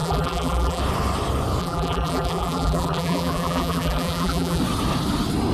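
Propane weed-burner torch burning steadily, a continuous rushing flame noise.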